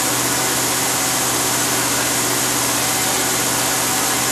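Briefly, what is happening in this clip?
Freshly rebuilt Avenger engine running steadily on a test stand at a constant speed, with no revving. Loud throughout.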